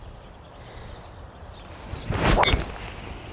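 Golf driver swung through with a short whoosh, then one sharp crack as the clubhead strikes the teed-up ball, about two and a half seconds in: a good strike.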